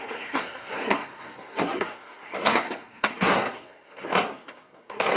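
Manual crank can opener cutting around the lid of a metal can of evaporated milk: a short noisy stroke with each turn of the key, irregularly about once or twice a second.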